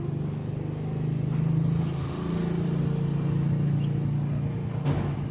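A motor vehicle's engine running steadily nearby, a low even hum, with a short sharp click near the end.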